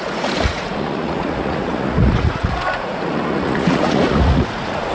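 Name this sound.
river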